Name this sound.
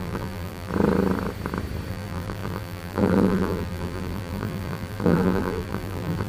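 cat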